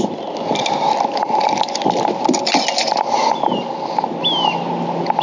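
Scattered light clicks and knocks, with rustling, in the first half. In the second half a bird calls a short falling whistle, repeated about once a second.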